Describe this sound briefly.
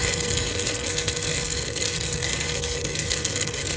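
Electric arc welder running a continuous weld on the metal frame.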